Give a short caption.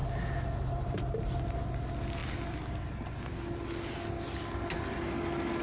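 Lada Niva's 1.7-litre fuel-injected four-cylinder petrol engine idling steadily.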